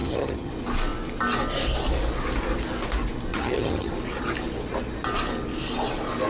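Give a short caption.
Wooden spoon stirring thick crushed-tomato sauce in a metal pot: faint, steady wet stirring with a few soft knocks and scrapes of the spoon against the pot.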